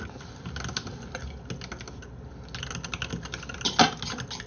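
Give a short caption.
Typing on a computer keyboard: irregular runs of quick keystroke clicks with short pauses between them, as a new stream title is keyed in.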